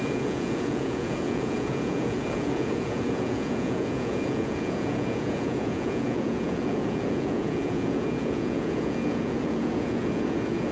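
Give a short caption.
Loud, steady engine-room noise of a Sulzer 6RTA62 six-cylinder two-stroke main engine running at full speed, with a faint steady high whine above the low machinery noise.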